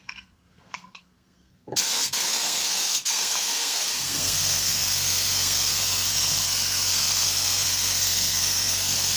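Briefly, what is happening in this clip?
A few light handling clicks.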